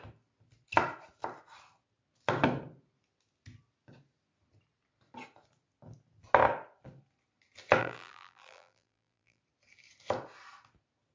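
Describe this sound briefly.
Chef's knife cutting a red bell pepper on a wooden cutting board: irregular knocks of the blade against the board, some much louder than others, with short quiet gaps between cuts.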